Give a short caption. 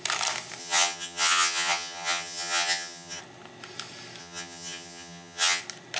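Plastic Rubik's Cube being twisted by hand, its layers clacking as they turn.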